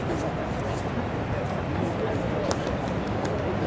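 Stadium background ambience: indistinct distant voices over a steady hiss, with a few faint clicks.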